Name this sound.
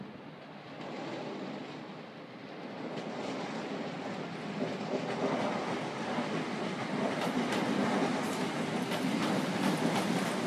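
train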